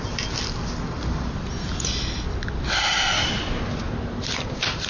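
A person's short, sharp breath out, like a snort or sigh, about three seconds in, with a few faint clicks and rustles around it.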